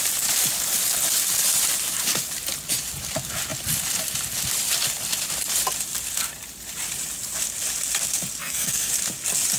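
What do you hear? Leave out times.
Beagles searching through snow and dry leaves: scattered faint crunching and rustling, with a couple of brief faint whines.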